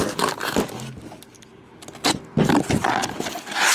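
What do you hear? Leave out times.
Cardboard shipping case being handled and opened.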